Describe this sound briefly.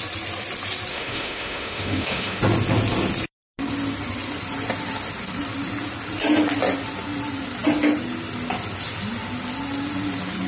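Onion and green capsicum frying in hot oil in a steel wok with a steady sizzle. A metal spatula scrapes and clanks against the pan in several short bouts as the vegetables are stirred.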